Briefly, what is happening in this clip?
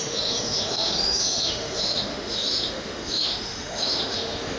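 Many small birds chirping in quick, overlapping calls over a faint steady background noise.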